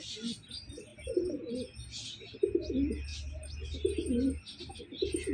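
Domestic pigeons cooing over and over in a loft, a low warbling coo about once a second, with short, higher bird chirps above them.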